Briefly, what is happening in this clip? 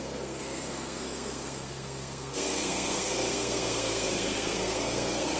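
Wood-Mizer LX50 Start portable band sawmill running steadily, its engine under load as the band blade cuts lengthwise through a log.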